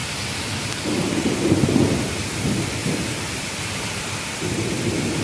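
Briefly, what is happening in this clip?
Heavy rain pouring steadily.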